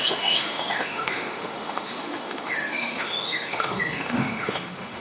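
A rainforest songbird calling: a quick run of short repeated notes, then scattered downslurred whistled notes. Behind it an insect keeps up a steady high buzz that cuts off near the end.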